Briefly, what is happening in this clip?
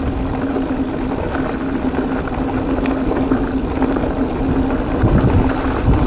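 E-mountain bike on the move: a steady hum over an uneven low rumble of wind and rolling tyres.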